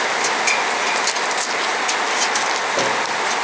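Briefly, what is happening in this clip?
Rain falling steadily, an even hiss.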